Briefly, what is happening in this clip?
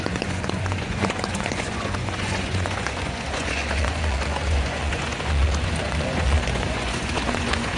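Steady rain falling.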